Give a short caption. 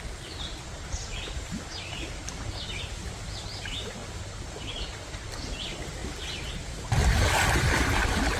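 Small birds chirping again and again over a quiet background.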